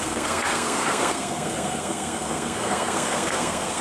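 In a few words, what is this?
wind and water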